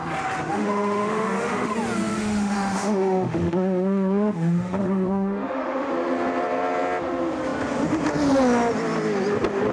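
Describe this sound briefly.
Racing car engines at high revs, their note climbing and dropping sharply several times as the cars accelerate and change gear.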